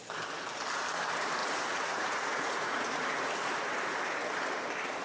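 Audience applauding in a large hall, building quickly, holding steady, then starting to die away near the end.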